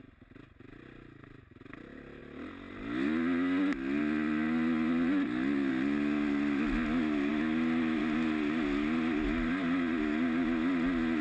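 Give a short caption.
2009 Honda CRF450R's single-cylinder four-stroke engine heard from the rider's helmet.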